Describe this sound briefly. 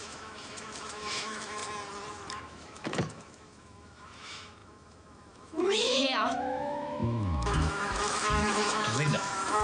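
Buzzing of flies.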